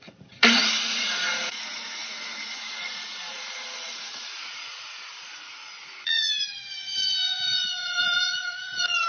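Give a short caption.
A run of woodworking power tools.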